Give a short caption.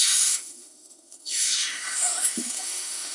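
Chicken thighs sizzling as they are laid skin side down into hot avocado oil in a skillet.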